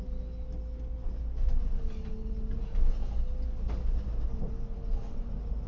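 Solaris Urbino 18 articulated city bus under way, heard from the driver's cab: a heavy steady engine and road rumble with a thin whine holding near one pitch and a few light knocks. The rumble grows over the first couple of seconds, then runs evenly as the bus moves off along the road.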